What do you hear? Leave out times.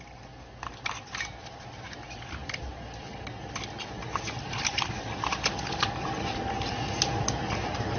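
Scattered clicks and taps of a screwdriver and hard plastic parts as the carburetor is unscrewed and worked loose from a Husqvarna 440 chainsaw, over a steady background hum.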